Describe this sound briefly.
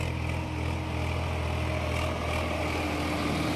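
Swaraj 744 XT tractor's diesel engine running steadily while pulling a fully loaded trolley, growing louder as it comes close.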